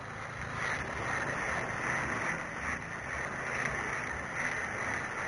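Steady wind rumble on the microphone outdoors by open water, with no distinct events.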